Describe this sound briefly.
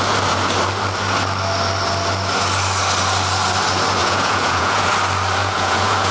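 Irish Rail diesel multiple-unit commuter train running away along the track: a steady low diesel engine hum with a high whine over the clatter and rush of wheels on rail.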